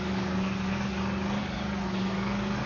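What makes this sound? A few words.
car engine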